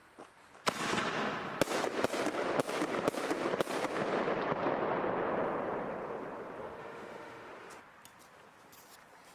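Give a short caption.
Large firecrackers set off in a street.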